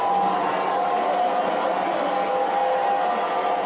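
Large industrial horizontal bandsaw cutting through a steel RSJ beam under coolant: a steady, even machine noise with a few held tones.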